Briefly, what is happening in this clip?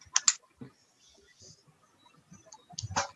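Scattered soft clicks of keys being pressed, a few at a time with pauses between, as a calculation is keyed in.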